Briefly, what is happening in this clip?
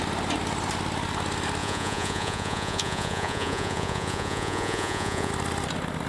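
Engines running steadily: the Dingo K9-3 mini skid steer loader beside the hydraulic concrete mixer, which is driven off a Ford 550 backhoe while concrete pours into the loader's bucket.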